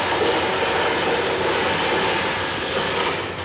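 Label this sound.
motorcycle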